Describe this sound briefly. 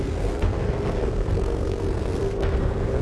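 A steady low droning rumble with a held hum through it, broken by a few faint clicks.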